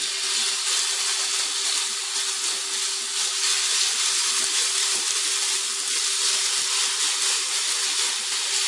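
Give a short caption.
Marinated lamb skewers sizzling on a hot Tefal electric plancha griddle.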